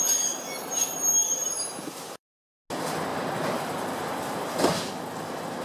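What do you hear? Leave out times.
Electric train car heard from inside while pulling out of a station: a steady running rumble with occasional sharp wheel clicks over rail joints and a faint motor whine that climbs in pitch as the train gathers speed.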